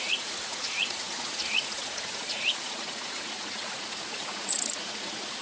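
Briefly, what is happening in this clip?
Shallow rocky stream running and trickling steadily.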